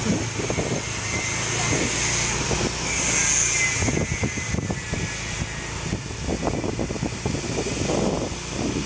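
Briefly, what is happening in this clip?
Outdoor street ambience dominated by a motor vehicle engine running close by.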